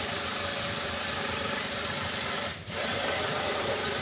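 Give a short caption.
Motor-driven oil-flushing pump running steadily with a dense rattling hum, circulating flushing oil through a diesel engine.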